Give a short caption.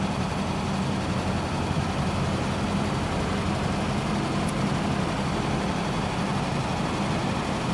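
Vintage Cadillac's engine running with road noise, heard from inside the car while driving.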